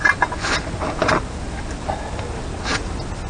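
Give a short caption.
Scattered sharp clicks and clinks from brake parts and tools being handled while drum-brake shoes and springs are fitted.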